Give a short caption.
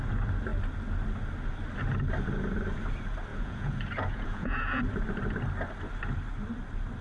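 Wind rumbling on the microphone and water rushing past the hull of a sailing yacht heeled under sail, with louder rushes of spray several times.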